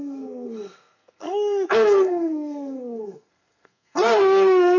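Redbone coonhound howling: a howl tails off and drops in pitch, then a second long howl starts about one and a half seconds in and slides downward, and a third begins about four seconds in, held level.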